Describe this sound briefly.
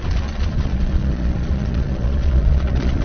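Car engine and road noise while driving, the engine's pitch rising and falling several times as the car speeds up and slows down.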